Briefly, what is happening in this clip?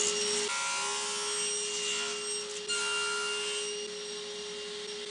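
Table saw running with a steady whine, its blade cutting through hardwood in several passes.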